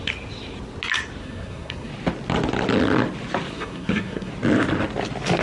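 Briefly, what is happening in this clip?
Close-up handling sounds: a few sharp clicks.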